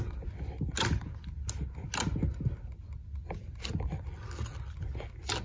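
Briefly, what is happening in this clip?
Thick pink slime with small beads mixed in, squeezed and kneaded by hand, making a quick, irregular run of sharp clicks and pops. Described as very satisfying and clicky.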